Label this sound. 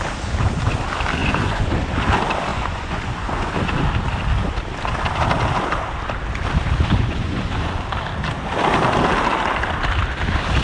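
skis on snow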